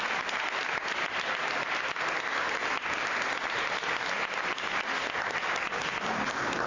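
Theater audience applauding, many hands clapping steadily, starting to fade at the very end.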